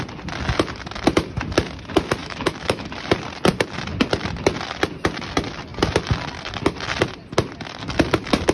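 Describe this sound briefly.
Fireworks display.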